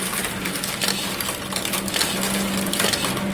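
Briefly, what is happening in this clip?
Thin split-bamboo strips crackling, rustling and clicking against one another as they are hand-plaited into an ajiro-mi winnowing basket.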